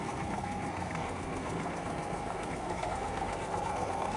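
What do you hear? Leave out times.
Small live-steam oscillating (wobbler) engine running smoothly, a steady, fast, even mechanical clatter. It is running on low boiler pressure, about 4 or 5 psi by the builder's estimate.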